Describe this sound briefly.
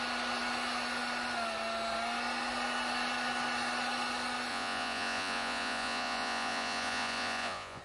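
Dual-setting heat gun running on its high setting: a steady blower whir with a low hum.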